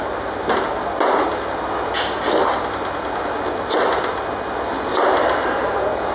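Cleaver chopping through a galangal root onto a cutting board: five sharp knocks spaced a little over a second apart, with lighter taps in between.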